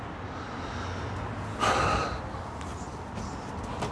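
A man breathes out heavily once, a short sigh about two seconds in, over a steady low hum.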